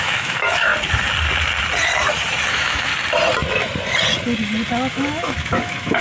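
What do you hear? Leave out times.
Boiled potato pieces frying in oil in a steel kadhai, sizzling, while a steel spatula stirs and scrapes them, with repeated sharp clinks of the spatula against the pan.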